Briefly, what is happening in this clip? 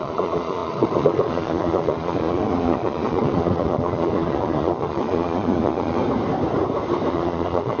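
ICF electric multiple unit (EMU) local train passing close by.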